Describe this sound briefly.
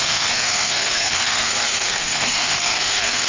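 Bobbin-carrier braiding machine running, its carriers circling and weaving thread and wire into a cord: a steady, high-pitched hiss-like whir at an even level.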